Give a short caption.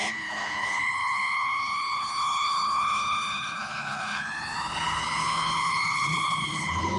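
Several emergency-vehicle sirens sounding at once from passing fire trucks and an ambulance: slow rising and falling wails overlap throughout.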